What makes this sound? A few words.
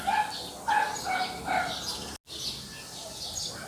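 animal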